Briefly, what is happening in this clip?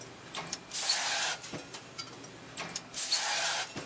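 Cold forging press with a pneumatic transfer running in continuous automatic cycle.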